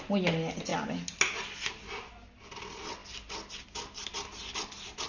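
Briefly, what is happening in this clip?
Scissors cutting through a sheet of pattern paper, with irregular snips and the paper rustling and scraping as it is handled on the table.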